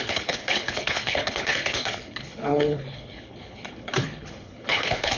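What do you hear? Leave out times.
Deck of tarot cards being shuffled by hand, a rapid patter of cards dropping and slapping together.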